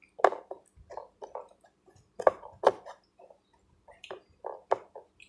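Close-up wet chewing and lip-smacking of a mouthful of ripe strawberry, a string of irregular short squelches and smacks with a few sharper ones.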